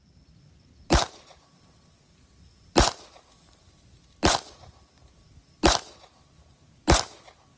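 Five single handgun shots fired at an unhurried pace, about one and a half to two seconds apart. This is a slow-fire string for accuracy with no time pressure.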